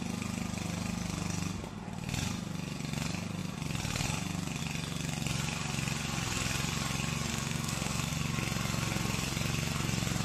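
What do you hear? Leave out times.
Tielbürger walk-behind weed brush running: its small petrol engine drones steadily while the spinning wire brush scrapes over concrete paving joints, a harsh scratching over the engine note.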